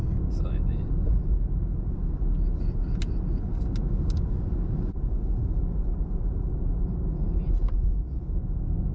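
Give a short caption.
Car driving on an ordinary road, heard from inside the cabin: a steady low rumble of engine and tyre noise, with faint talk from the occupants now and then.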